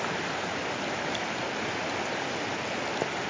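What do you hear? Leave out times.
Fast water running through a shallow river riffle: a steady rushing hiss.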